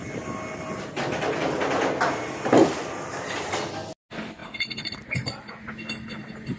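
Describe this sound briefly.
Factory hall noise during a crane lift. After a sudden cut, a run of sharp metallic clinks comes from steel hoisting rings and shackles being handled.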